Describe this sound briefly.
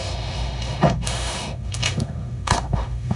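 Handling noise from the camera being moved down for a close-up: a few sharp clicks and knocks.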